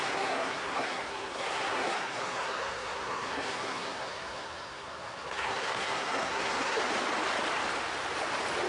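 Water sloshing and rushing around a GoPro Hero 3 Black in its waterproof housing, held just under the surface while snorkeling. The wash swells and eases, with a sudden surge about five seconds in.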